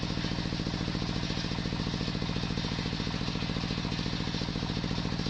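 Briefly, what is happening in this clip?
Engine-driven table circular saw running and ripping a coconut-wood beam.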